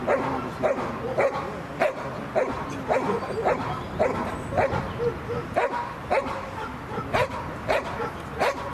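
A young Belgian Malinois barking over and over while lying down, about two short, sharp barks a second.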